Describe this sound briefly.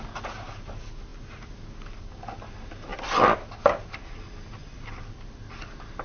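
Pages of a large picture book being handled and turned: faint rustles and taps.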